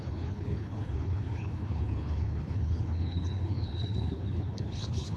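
Steady low rumble of wind on the microphone, with a few short bird chirps about two and a half to three and a half seconds in.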